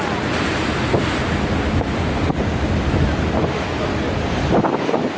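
Wind buffeting the microphone on an open ship's deck, over the wash of the sea, with a few light ticks; the low wind rumble drops away near the end.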